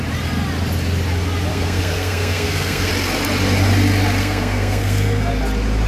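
Steady low mechanical hum from a printing machine, swelling a little about halfway through, with a man's voice faint over it.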